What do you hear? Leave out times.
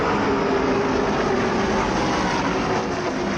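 A pack of ARCA stock cars' V8 engines at full racing speed passing down the frontstretch: many engines running together, their pitch falling as the pack passes and pulls away.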